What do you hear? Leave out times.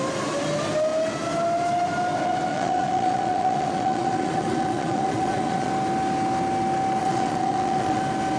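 Boeing 777-200ER's GE90 turbofan engines heard from inside the cabin beside the wing: a steady hum at taxi power.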